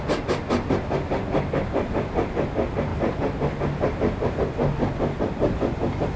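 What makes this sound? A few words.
steam engine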